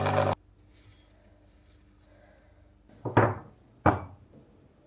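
A coffee machine runs with a steady hum and cuts off about half a second in. Then come two sharp clinks of crockery, a little under a second apart, and a softer one near the end.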